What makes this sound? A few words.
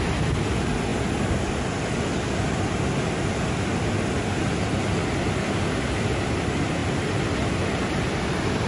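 floodwater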